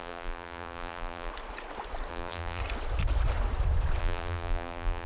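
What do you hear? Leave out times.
Steady rush of a river current.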